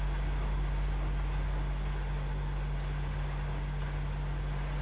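Okra deep-frying in hot mustard oil, a faint even sizzle, under a loud steady low hum.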